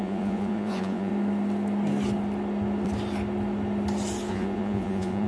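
A spoon stirring thick, sticky black-rice biko in a nonstick pan: wet scraping and squelching strokes about once a second, the strongest about four seconds in. Under it runs a steady low electric hum.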